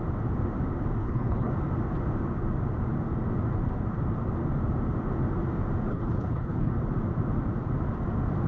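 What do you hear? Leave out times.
Steady road noise of a car cruising at about 60 mph, heard from inside the cabin: low tyre and engine hum with little change.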